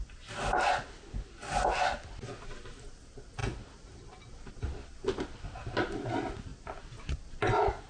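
Kitchen knife slicing tomatoes on a wooden cutting board: a few soft, separate cuts and taps, spaced about a second apart.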